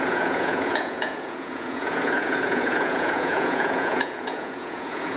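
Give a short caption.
Niigata 6L28HX six-cylinder medium-speed marine diesel engine running after a major overhaul, heard up close at the cylinder heads: a dense, steady mechanical clatter with a few sharp clicks. All cylinders are firing.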